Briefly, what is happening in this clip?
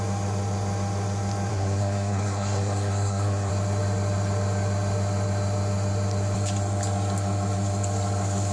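Poppadoms frying in hot oil in an iron karahi.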